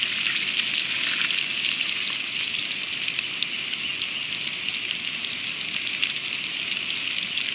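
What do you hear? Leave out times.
Freezing rain pattering steadily: a constant hiss sprinkled with many fine ticks.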